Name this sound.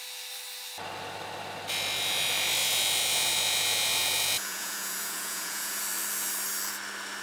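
disc sander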